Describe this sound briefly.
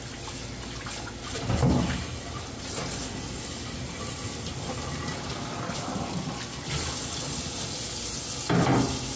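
Tap water running into a stainless steel sink, splashing over hands and a plate.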